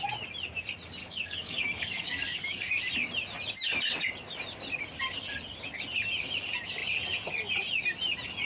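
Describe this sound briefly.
A flock of young guineafowl calling constantly: a dense chorus of high, short chirps.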